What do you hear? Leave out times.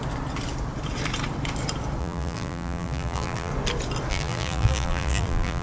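Small hatchet chopping thin wooden sticks into kindling.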